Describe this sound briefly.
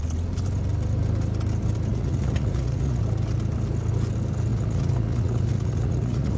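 Light propeller aircraft's piston engine running at low power, heard from inside the cabin during the landing rollout and taxi.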